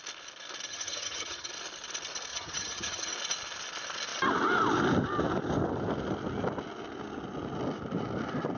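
Hard plastic wheels of a low ride-on trike rolling and grinding over asphalt as it is towed behind a bicycle. About halfway through the noise becomes abruptly louder and fuller.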